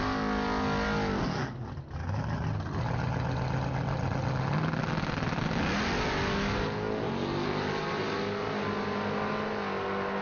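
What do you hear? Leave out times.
Drag-racing muscle cars launching hard off the starting line one after another, their engines revving loudly with the pitch climbing up through the gears several times over.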